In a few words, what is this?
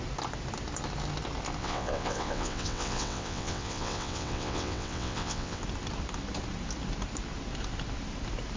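canvas handling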